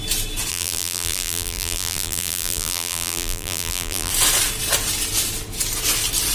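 Aluminium foil crinkling and crackling in irregular bursts as hands fold and press it tightly around a banana.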